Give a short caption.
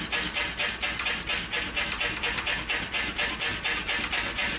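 A hard, abrasive hand eraser rubbed rapidly back and forth on airbrushed paper, scrubbing off overspray paint.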